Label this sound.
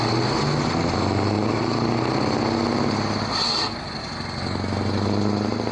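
truck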